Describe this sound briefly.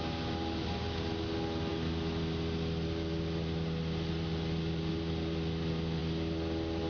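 Cessna 172's piston engine and propeller running steadily, heard inside the cabin as the aircraft climbs out after take-off.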